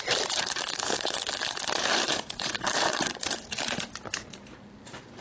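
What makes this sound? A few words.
card pack wrapper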